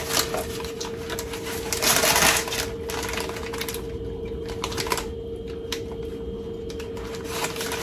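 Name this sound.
parchment paper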